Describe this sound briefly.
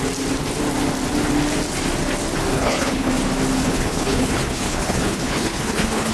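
Steady hiss of rain falling and splashing on pavement, even throughout, with faint low tones underneath.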